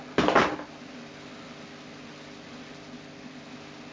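A short, loud clatter about half a second in as an emptied cardboard parcel box is tossed aside, followed by a steady low room hum.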